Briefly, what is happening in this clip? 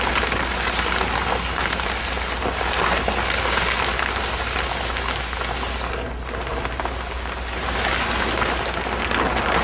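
Clear greenhouse plastic film rustling and crackling as it is pulled over the roof frame of a hoop house.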